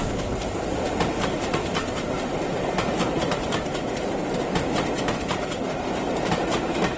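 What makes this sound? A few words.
diesel train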